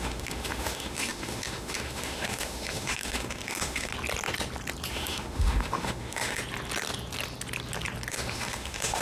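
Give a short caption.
A group of cats crunching dry kibble from shared bowls: many small, irregular crunches and clicks.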